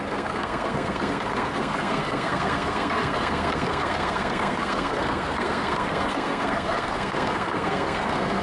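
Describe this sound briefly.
Steady rain falling on a city street, mixed with the low run of passing traffic.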